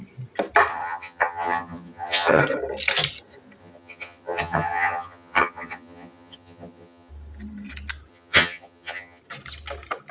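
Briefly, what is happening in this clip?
Small clicks and plastic rattles from handling a toy train engine's plastic chassis while a screwdriver turns its tiny screws.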